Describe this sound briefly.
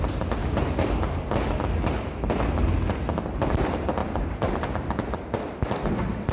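Aerial fireworks going off overhead in quick succession: a loud, dense, unbroken run of bangs and crackles with a low rumble underneath.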